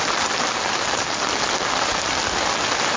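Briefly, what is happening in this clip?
Steady rain falling on open water, a dense, even patter of drops hitting the surface.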